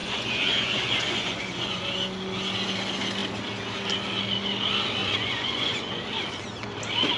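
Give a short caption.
1/10-scale RC rock crawler's electric motor and geared drivetrain whining as it crawls, the pitch coming and going with the throttle.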